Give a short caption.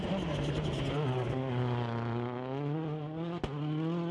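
Rally car engines at high revs: the note climbs through the gears, dropping sharply at each upshift.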